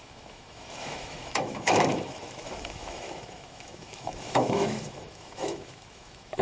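Several hollow knocks and thumps on the floor of an aluminum canoe while a bass is laid on a measuring board and held flat. The loudest knock comes about one and a half seconds in, and a few lighter ones follow.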